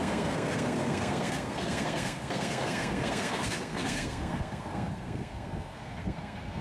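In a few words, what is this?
train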